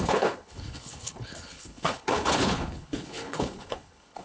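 Cardboard boxes being handled: a large carton tipped and smaller boxes pulled out of it, giving a string of irregular knocks, scrapes and rustles of cardboard, loudest right at the start and about two seconds in.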